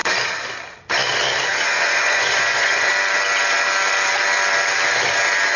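Electric hand mixer whirring with its wire beaters in a glass bowl, beating eggs with salt and sugar: a short burst, then a steady run of about five seconds that drops near the end.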